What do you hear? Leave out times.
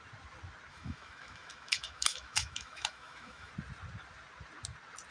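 Foil wrapper of a toy-surprise chocolate egg crinkling and crackling as it is handled and peeled.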